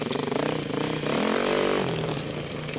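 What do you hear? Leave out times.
Four-stroke dirt bike engine ridden hard along a dirt trail, revving up and dropping off again and again as the throttle is worked and gears change.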